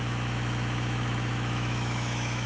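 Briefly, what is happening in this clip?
John Deere 4024 four-cylinder diesel engine of a 30 kW generator set running steadily at governed speed for 60 Hz output.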